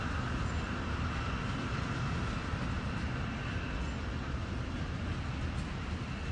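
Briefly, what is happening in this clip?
Norfolk Southern manifest freight train passing, its diesel locomotives and freight cars making a steady low rumble as the wheels roll on the rails, with a thin steady whine above it.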